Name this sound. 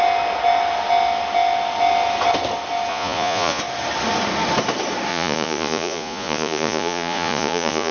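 level crossing and train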